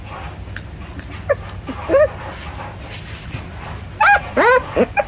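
Very young puggle puppy whining: a few faint short squeaks about one and a half seconds in, then a quick run of about five loud, high-pitched cries that rise and fall, over the last second and a half.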